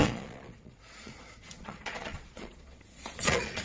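A sharp knock, then the clatter and rustle of someone moving through a house, with a door opening about three and a half seconds in.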